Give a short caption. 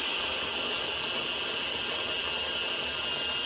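Electric stick blender on a chopper-bowl attachment running, chopping wet vegetables with a steady high motor whine.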